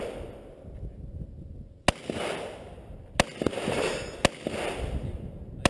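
Rifle shots fired from behind a barricade at long-range targets: four slow, aimed shots a second or more apart, each followed by a long rolling echo across the range.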